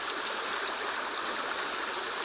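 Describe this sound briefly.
Steady rushing of running water, like a stream, holding an even level without a break.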